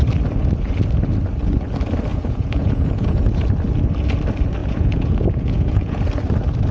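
Wind buffeting the microphone of a moving rider, with tyre rumble and frequent small rattling clicks from riding over rough, dry grassy ground.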